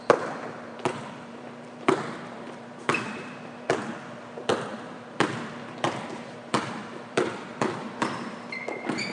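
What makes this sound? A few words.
basketball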